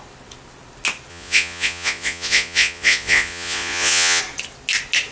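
Finger snaps close to the microphone: an uneven run of about a dozen sharp snaps, the loudest a little past the middle, broken by a short soft hiss before the last few.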